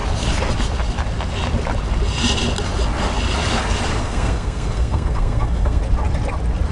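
Wind buffeting the microphone with a fluttering rumble, over a steady hiss of sea and surf, with a brief louder rush of hiss about two seconds in.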